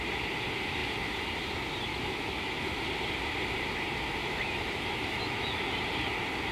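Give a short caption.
Steady outdoor background hiss of bush and river, with a few faint, short bird chirps scattered through it.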